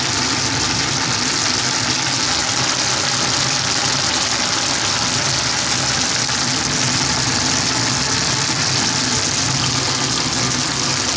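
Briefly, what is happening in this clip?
Pan of chana pulao (rice and chickpeas) sizzling steadily on the hob as its cooking water bubbles off, with a couple of light clicks late on.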